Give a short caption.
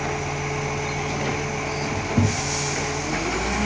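Iveco ACCO side-loading garbage truck with a Superior Pak body: its diesel engine runs throughout, with several short sharp air-brake hisses.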